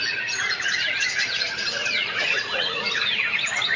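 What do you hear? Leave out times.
White-rumped shamas (murai batu) singing at once, a dense, unbroken tangle of fast whistles, trills and chatter from several caged birds overlapping.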